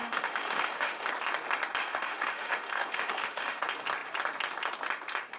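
Audience applauding, a dense patter of many hands clapping that thins and dies away near the end.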